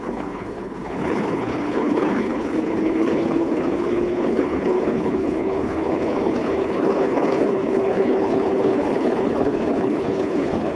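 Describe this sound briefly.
ČD class 814 Regionova diesel railcar pulling away from a station: its engine running steadily.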